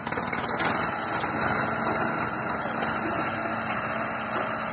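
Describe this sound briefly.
Diesel engines of farm tractors idling alongside a working excavator.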